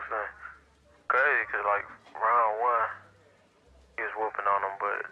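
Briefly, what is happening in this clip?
Speech only: a man talking, with short pauses.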